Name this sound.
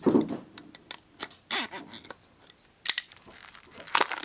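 plastic wrap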